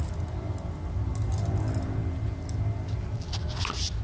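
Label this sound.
budgerigar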